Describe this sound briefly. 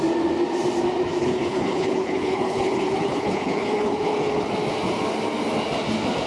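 A Seibu New 2000 series electric commuter train pulling out of the station and accelerating past.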